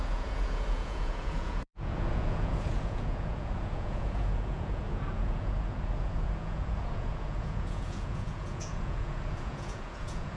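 Steady background ambience with a low rumble. It cuts out for an instant about one and a half seconds in, and a few faint ticks come near the end.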